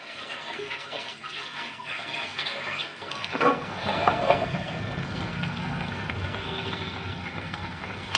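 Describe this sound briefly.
Tap water running into a kitchen sink while steel dishes and utensils clatter as they are handled and washed.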